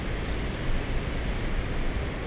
Soundscapes > Urban
Subject : Recording the Jardin Du Palais in Albi. Here facing the river to the north. Date YMD : 2025 July 25 09h29 Location : Albi 81000 Tarn Occitanie France. Soundman OKM-1 in ear binaural microphones. Weather : Light grey sky (with small pockets of light). A few breezes About 16°c Processing : Trimmed and normalised in Audacity.